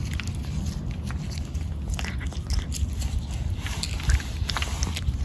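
Stray cat eating cat food: irregular, closely spaced chewing clicks.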